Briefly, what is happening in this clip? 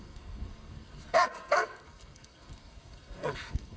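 Bouvier des Flandres barking in play.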